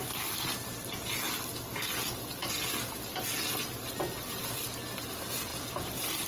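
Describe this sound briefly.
Coconut cream sizzling and bubbling in a skillet as it cooks down into latik, drying out at this stage.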